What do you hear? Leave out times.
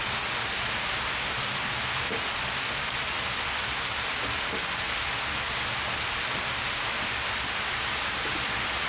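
Steady light rain falling, an even hiss.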